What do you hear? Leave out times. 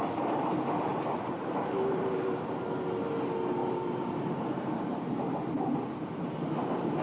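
Fukuoka City Subway 1000N-series car running, heard from inside the car: steady wheel-on-rail rumble with occasional rail-joint clicks.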